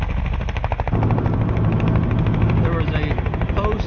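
Helicopter rotor running, a rapid, even beat of blade slap over a low drone, growing louder about a second in.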